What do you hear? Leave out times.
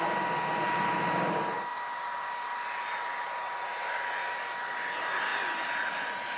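Saab 37 Viggen's Volvo RM8 afterburning turbofan in flight.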